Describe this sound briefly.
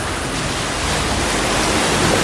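Muddy floodwater of the Bono tidal bore rushing and churning over a sandy riverbank and into brush: a steady hiss of flowing water.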